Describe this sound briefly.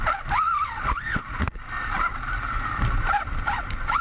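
Arrma Big Rock RC monster truck driving on asphalt, heard from an on-board camera: its 2050kv brushless motor, run on a 6S lipo, whines and rises and falls in pitch with the throttle over a steady rumble of tyres and wind. Short knocks from bumps are scattered throughout.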